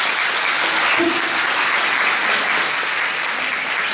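Audience applauding, a steady dense clapping from a large crowd.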